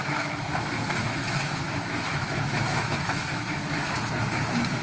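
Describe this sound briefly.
Portable concrete mixer running steadily: its small engine turns the drum as it churns wet concrete.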